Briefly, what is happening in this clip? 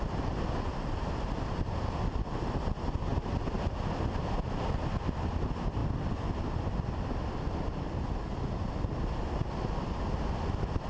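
Honda Varadero motorcycle riding at a steady road speed, heard mostly as wind rushing over the camera's microphone, with engine and tyre noise underneath. The noise stays even, with no gear changes or sudden sounds standing out.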